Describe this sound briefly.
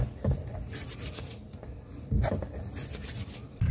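Small birds chirping in the background, with scattered knocks and handling noise.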